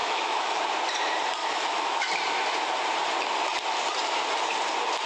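Steady crowd noise in a badminton arena, with faint sharp pops of rackets hitting the shuttlecock through the noise.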